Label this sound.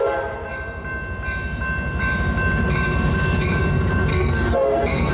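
passenger train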